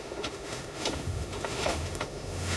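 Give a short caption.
Handling of a folding aluminium picnic table's metal frame: scattered clicks and knocks from its legs and braces, with shuffling noises between them.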